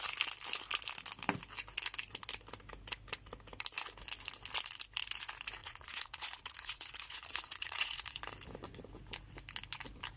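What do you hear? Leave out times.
Plastic KitKat bar wrappers crinkling as fingers squeeze, press and roll them, a dense run of small crackles and rustles.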